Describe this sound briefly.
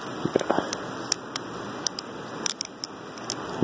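Balisong (butterfly knife) being reverse-fanned by hand.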